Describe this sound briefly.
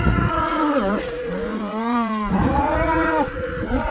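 Cattle bellowing: several long, pitched calls one after another, some overlapping, each rising and falling in pitch.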